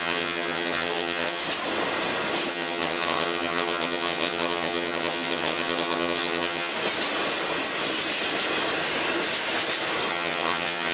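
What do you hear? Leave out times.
Union Pacific freight train's boxcars rolling past at close range: the steady, loud noise of steel wheels running on the rails.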